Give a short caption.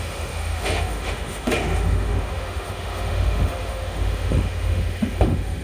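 Heavy diesel engine of a Hyundai Trago dump truck running steadily as the tipped bed unloads sand, with a few sharp knocks.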